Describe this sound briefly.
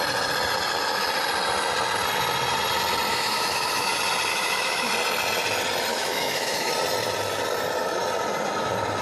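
Buzzy, rattling diesel-engine sound from a radio-controlled scale model truck's sound module, running steadily under the general noise of the exhibition hall.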